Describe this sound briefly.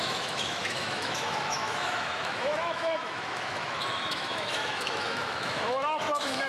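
Basketballs bouncing on a hardwood court and occasional short sneaker squeaks under a steady din of many voices in a large, crowded hall.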